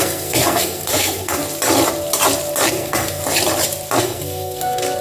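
Perforated metal ladle scraping and stirring coconut pieces frying in ghee in a metal kadai, about three strokes a second over a light sizzle. The stirring stops about four seconds in.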